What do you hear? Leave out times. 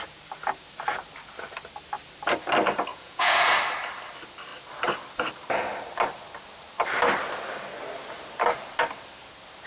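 Light, scattered clicks and ticks of a hand screwdriver turning fairing screws and of motorcycle body panels being handled and seated.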